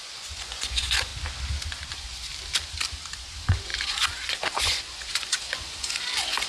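Small knives scraping and cutting the peel off raw green bananas, giving irregular sharp clicks and scrapes, one or two every second.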